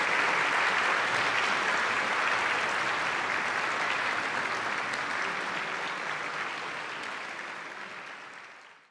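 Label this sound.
applause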